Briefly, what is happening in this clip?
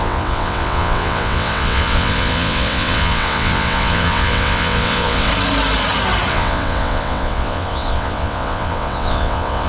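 StuG III G assault gun's engine and tracks running as it drives. The engine pitch rises and falls several times.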